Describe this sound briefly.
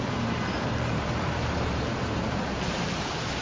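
Traffic on a rain-soaked city street: a steady hiss of rain and wet road over a low hum of vehicles.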